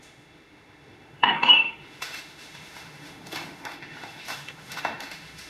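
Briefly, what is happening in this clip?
Steel plate clanking and scraping on a hard floor as hands mix fish pieces in marinade.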